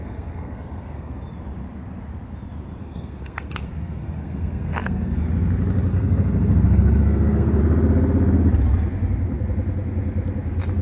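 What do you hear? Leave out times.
Insects chirping in a steady pulsing rhythm.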